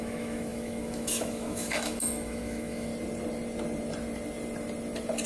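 A few light clicks and scrapes of a metal spoon against a steel mixer jar and a glass bowl as thick chutney is spooned out, the sharpest click a little over one and a half seconds in, over a faint steady hum.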